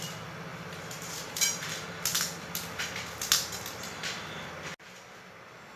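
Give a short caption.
Brittle dried kurdai being crumbled and snapped by hand, crackling in many irregular snaps as the pieces drop onto a steel plate.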